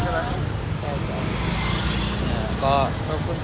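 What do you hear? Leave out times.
Street traffic.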